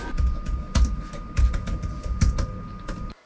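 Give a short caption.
Typing on a laptop keyboard.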